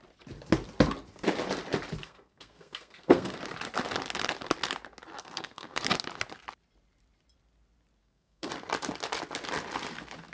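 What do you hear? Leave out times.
Plastic packaging crinkling and rustling in irregular bursts separated by short silent gaps, as parcels and a bag of dried glass noodles are handled.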